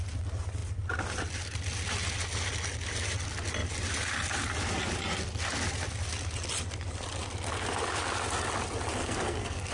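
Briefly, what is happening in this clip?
Plastic bags and packaging rustling, crinkling and scraping as someone moves around among trash in a dumpster, with clothing brushing the phone's microphone and a few sharp clicks. A steady low hum runs underneath.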